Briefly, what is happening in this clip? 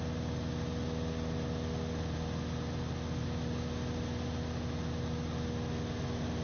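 Single-engine light aircraft's piston engine and propeller droning steadily in level cruise, heard from inside the cabin over a constant rush of air noise.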